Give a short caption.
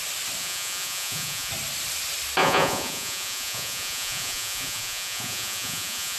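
Diced chicken, peppers and onions sizzling steadily on a Pit Boss gas griddle's flat top.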